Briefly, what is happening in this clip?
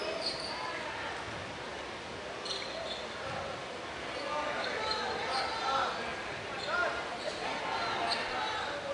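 Gymnasium ambience during a stoppage in a basketball game: a steady murmur of crowd and bench voices, with scattered short sneaker squeaks on the hardwood and a ball bouncing now and then.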